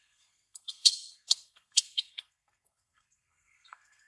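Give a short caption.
Macaques handling and eating grapes on dry ground.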